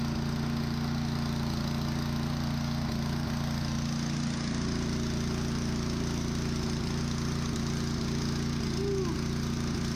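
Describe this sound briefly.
Craftsman snow blower's single-cylinder four-stroke engine running on a newly installed carburetor.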